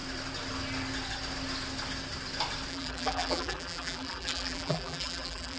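Steady low hum, with a few light clicks and knocks as a plastic spice box is handled and its lid closed. The sharpest knock comes about four and a half seconds in.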